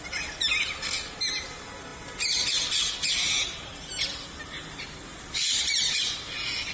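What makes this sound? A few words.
parakeet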